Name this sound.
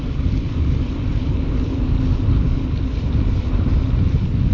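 wind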